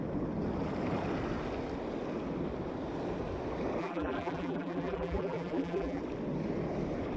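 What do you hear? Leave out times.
Steady rushing of sea surf, with wind buffeting the microphone.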